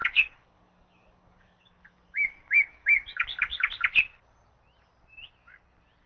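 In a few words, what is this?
bird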